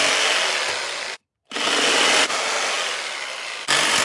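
Handheld power saw cutting through an HDPE plastic bucket lid, the blade running loud and rasping through the plastic. It cuts out for a moment about one and a half seconds in, then starts up again.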